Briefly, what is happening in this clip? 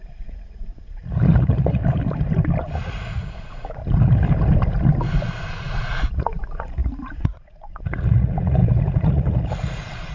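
A scuba diver breathing through a regulator underwater: about five breaths, each a loud low rumble of exhaled bubbles together with a short hiss from the regulator, with quieter steady water noise between them.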